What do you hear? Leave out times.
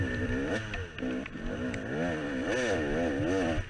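KTM 300 two-stroke dirt bike engine revving up and down over and over as the bike is ridden hard.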